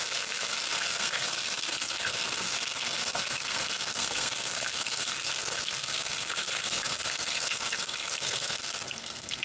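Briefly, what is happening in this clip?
Chicken pieces (Japanese-style karaage) deep-frying in hot oil, a dense crackle and sizzle.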